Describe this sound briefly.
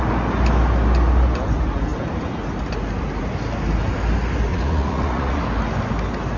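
Street traffic.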